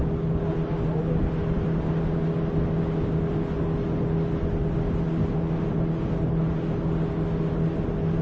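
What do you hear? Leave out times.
Outboard motor of a small aluminium boat running at a steady speed, a constant hum, with wind and water noise over it.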